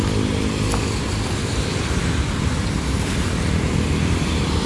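Roadside traffic: a steady low rumble with the hum of passing motorbike and car engines, and one brief click about a second in.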